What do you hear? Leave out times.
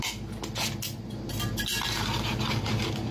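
Scattered clinks and knocks of serving trays being set down on a table and a glass sauce jar knocking against the dishes, over a steady low hum.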